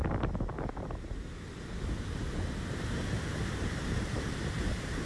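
Ocean waves breaking and foaming over rocks, with wind buffeting the microphone throughout. After about a second and a half the sound settles into a steady rushing hiss of surf over the deep wind rumble.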